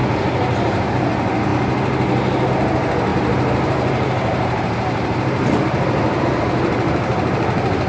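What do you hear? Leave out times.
Go-kart engine idling steadily while the kart stands still.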